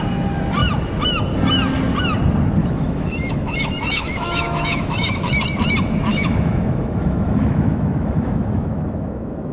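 Seagulls crying, a run of short arched calls repeating quickly over a steady rush of wind and sea. The calls stop about two-thirds of the way through, leaving the rush fading away.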